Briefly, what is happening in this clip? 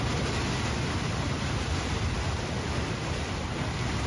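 Steady outdoor rushing noise of traffic on a wet road and the flood-swollen river's fast brown water.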